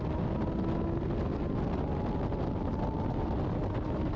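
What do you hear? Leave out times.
Heavy wind buffeting on the microphone over the running engine of a Porsche 718 Boxster GTS at speed.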